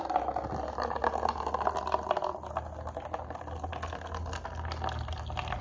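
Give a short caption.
Keurig single-serve coffee maker brewing an 8-ounce cup into a paper cup: it starts suddenly, and hot coffee streams and splashes into the cup.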